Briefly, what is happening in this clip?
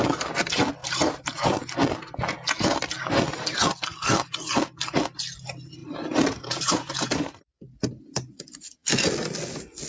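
Slushy ice being chewed and crunched close to a clip-on microphone: a dense run of crackling bites.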